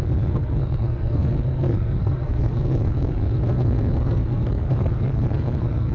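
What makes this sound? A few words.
background rumble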